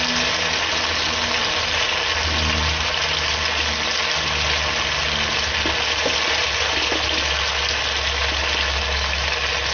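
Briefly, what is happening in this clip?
Balls of onion and green-chilli batter sizzling steadily as they deep-fry in well-heated oil.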